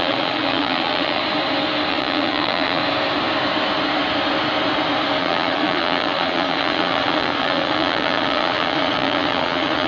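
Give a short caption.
Epilog Mini 24 35 W CO2 laser cutter running while it cuts 3 mm wood: a steady rush of blown air from the machine, with faint short whines that come and go as the cutting head moves.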